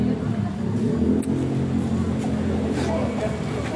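A steady low engine hum, like a motor vehicle idling, with faint voices in the background.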